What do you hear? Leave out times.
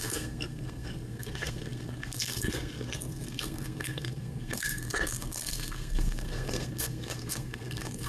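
A person eating fried samosas: irregular crunching bites into the crisp pastry and chewing.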